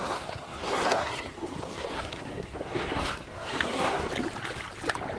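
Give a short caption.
Bare feet splashing through shallow seawater at the water's edge, a slosh with each step over the wash of small waves.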